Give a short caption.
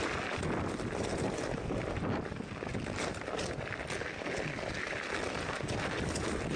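Steady rushing noise of a fat bike riding over packed snow: wind buffeting the microphone mixed with the wide tyres rolling on snow, with a few light knocks from the bumpy trail.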